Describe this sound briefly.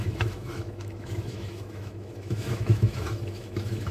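Wooden spoon stirring and scraping spinach and potatoes in a clay pot, giving scattered clicks and knocks over a steady low hum.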